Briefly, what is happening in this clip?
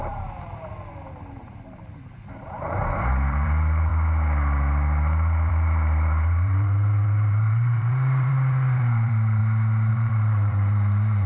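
Motor and propeller of a radio-controlled model plane, heard from its onboard camera together with the rush of air.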